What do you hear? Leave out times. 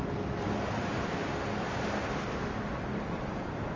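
Ocean surf washing over a rocky shore.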